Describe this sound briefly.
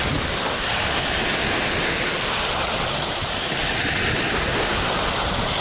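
Small waves breaking and washing up a pebble beach.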